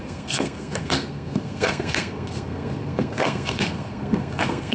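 Tarot cards being handled and laid down on the spread: a string of faint, irregular card flicks, slaps and slides, about a dozen of them.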